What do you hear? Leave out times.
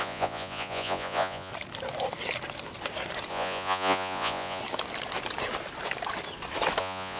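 Hands rubbing a wet chili seasoning over whole cooked chickens lying on banana leaves. The sound is soft, irregular squelches, rustles and little clicks.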